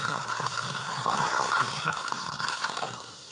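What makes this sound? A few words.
rustling vegetation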